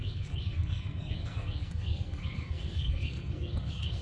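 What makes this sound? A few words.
bird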